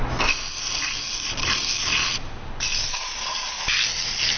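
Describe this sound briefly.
Aerosol cleaner can hissing as it is sprayed through its straw nozzle onto carbon-fouled piston crowns. It comes in two long bursts.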